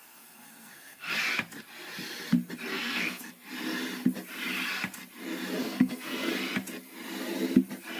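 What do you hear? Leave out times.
Hand-operated stand-up air pump inflating a balloon through its hose.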